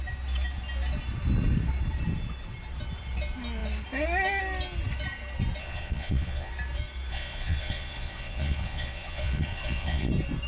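Cowbells ringing faintly and irregularly from cattle grazing on the pasture below, over a steady low rumble. About three and a half seconds in there is one short call that rises and falls in pitch.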